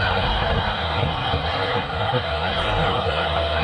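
Cab noise of an electric locomotive under way: a steady low running rumble, joined a moment in by a steady higher hiss-like noise that switches on abruptly and keeps going.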